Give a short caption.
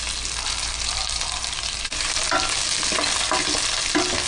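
Peanuts, green chillies and curry leaves sizzling in hot oil in a nonstick kadai, while a spatula stirs and taps against the pan.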